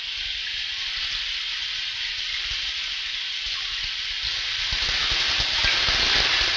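Shower spray hissing steadily. About four and a half seconds in it grows louder and fuller, with a low rumble of falling water added.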